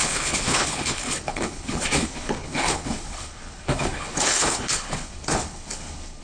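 Cardboard boxes and plastic packaging being handled while parts are unpacked, with rustling and scattered short knocks, the sharpest two about four and a half and five and a half seconds in.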